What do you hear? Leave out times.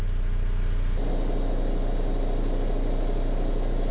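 Truck engine running steadily with a low, even hum.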